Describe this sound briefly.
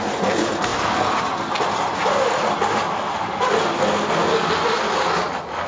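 A metal electric range scraping along a concrete driveway as it is shimmied and dragged.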